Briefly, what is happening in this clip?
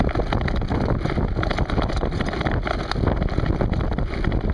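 Steady rushing of wind on the microphone, mixed with the rumble and rattle of mountain bikes rolling over a loose rocky trail.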